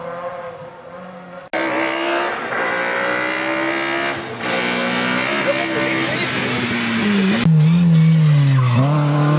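Rally car engines revving hard, the pitch rising and falling with the throttle and gear changes as cars pass. Cuts change the sound abruptly about one and a half seconds in and again about seven and a half seconds in, the last car being the loudest.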